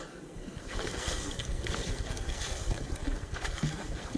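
A hooked fish thrashing at the surface beside a kayak: a short loud splash at the start, then continued crackling splashes and water noise, with wind rumbling on the microphone.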